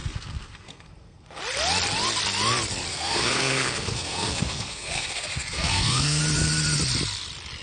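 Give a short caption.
Hart 40V brushless battery string trimmer running with a steady high whine while cutting grass along a curb.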